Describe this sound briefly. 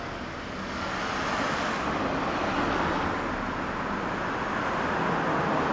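Road traffic on a street.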